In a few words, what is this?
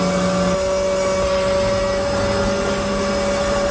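hydraulic pump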